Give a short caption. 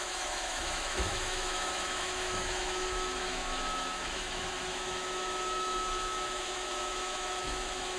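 iRobot Roomba robot vacuum running: a steady whirr of its vacuum motor and brushes with a constant high whine, and a few short knocks along the way.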